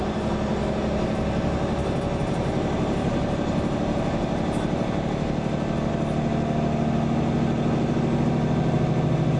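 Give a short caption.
Mercedes-Benz Conecto city bus's OM936 six-cylinder diesel heard from inside the cabin while under way.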